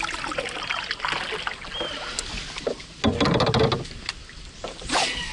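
Kayak moving on a river: water sloshing and splashing around the hull, with small knocks and clicks from the boat and gear, and a louder burst of splashing a little over two and a half seconds in.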